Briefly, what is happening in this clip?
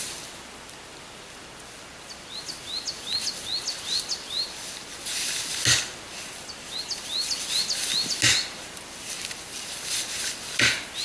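Axe chopping into the trunk of a standing tree.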